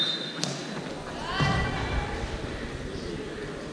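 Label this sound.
whistle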